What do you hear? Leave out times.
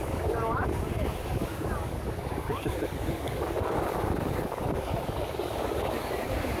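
Wind buffeting a phone microphone as a steady, uneven low rumble, with faint voices in the background.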